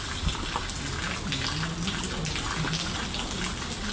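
Rain falling steadily, with the short sharp ticks of individual drops striking hard surfaces throughout.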